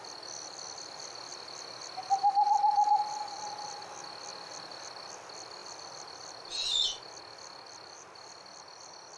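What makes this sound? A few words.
owl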